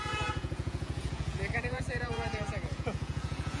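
Yamaha R15 V4's single-cylinder four-stroke engine idling steadily, with an even, quick pulse of about ten beats a second.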